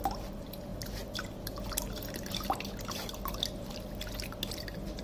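A steel spoon stirs and presses wet mashed bael (wood apple) pulp against a plastic mesh strainer, giving soft scattered clicks and wet squishing as the juice drips through.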